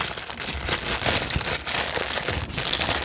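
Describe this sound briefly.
A clear plastic bag crinkling and crackling as hands unwrap a car adapter plug from it: a busy, continuous rustle of small crackles.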